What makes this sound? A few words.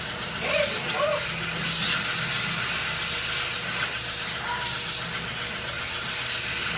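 background noise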